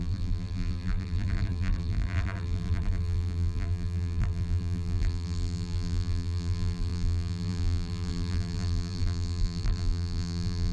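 A tow boat's engine running steadily at speed, a loud low rumble mixed with the churn of its wake.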